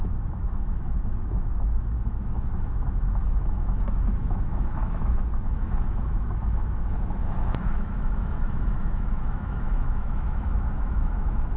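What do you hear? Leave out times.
Steady low rumble of engine and road noise heard inside the cabin of a moving vehicle.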